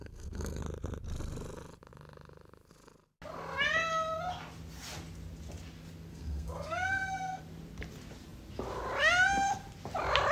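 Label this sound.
cat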